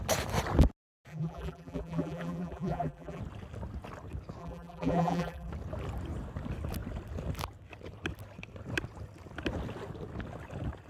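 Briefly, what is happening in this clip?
Wind rushing on a phone microphone over choppy river water, with irregular sloshes and knocks of paddling in an inflatable kayak.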